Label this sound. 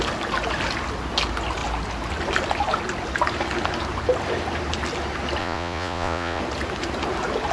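aquarium filter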